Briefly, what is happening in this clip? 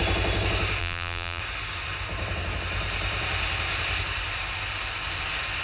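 Hot air rework station blowing a steady hiss of hot air over a laptop motherboard while a replacement power IC is soldered in place.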